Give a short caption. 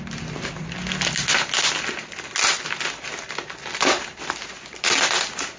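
Plastic packaging crinkling and rustling in irregular sharp crackles as a plastic-wrapped parcel is cut and torn open and an inflatable air-column cushion bag is handled.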